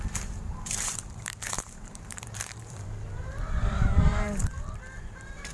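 Chicken calling from about three seconds in for a second or so, a pitched call that rises and falls. Before it, a few soft clicks and rustles over a steady low hum.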